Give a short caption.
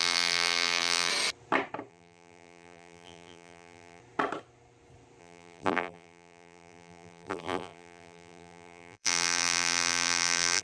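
Steel fabrication: an irregular stretch of arc-welding crackle on steel tube.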